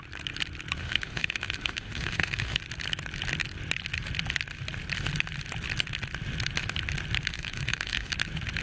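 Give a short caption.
Heavy rain crackling close on the microphone of a moving motorcycle, a dense patter of many tiny drop hits. A low rumble of the motorcycle's ride on the wet road runs underneath.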